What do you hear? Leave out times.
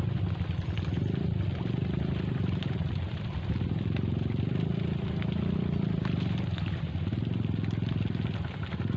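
Wind buffeting the microphone.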